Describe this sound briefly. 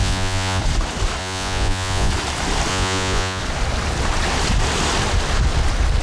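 Small waves washing up onto a sand-and-pebble beach.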